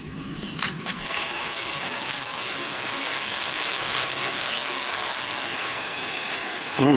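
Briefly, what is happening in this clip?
Insects trilling.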